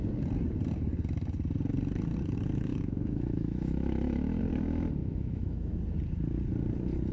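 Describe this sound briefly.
Honda 450 motocross bike's single-cylinder four-stroke engine revving hard, its pitch climbing and dropping again and again through the gears and off the throttle, with rattle and wind noise from the bike-mounted camera.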